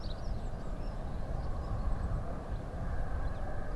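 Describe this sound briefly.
Gusty wind heard through a microphone inside a Rode Blimp windshield with its fur cover and no foam windshield: a low rumble that swells and drops with the gusts.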